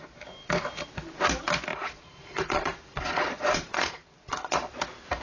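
Fingerboard deck and wheels clacking on a tabletop as the board is popped, flipped and landed for kickflips: a string of sharp clicks and taps at uneven intervals, several in quick pairs.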